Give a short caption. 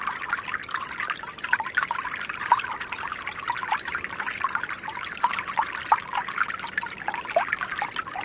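Stream water flowing steadily: a continuous, even trickle made of many small splashes.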